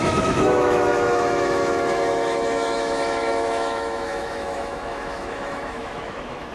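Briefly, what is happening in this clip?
Diesel freight locomotive's air horn blowing the grade-crossing signal, long, long, short, long, as the CSX-led container train passes. The final long blast drops in pitch as the locomotive goes by. The rumble and rail clatter of the train grow under the horn.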